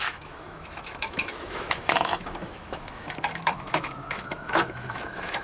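Scattered metallic clicks and clinks of hand tools and bolts being worked in a car's engine bay, in irregular single knocks with a few close together about one and a half seconds in.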